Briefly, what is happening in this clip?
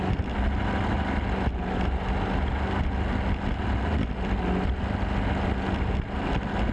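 Small racing boat's engine running steadily at speed, one unchanging pitch, with water spray and wind rushing past the microphone.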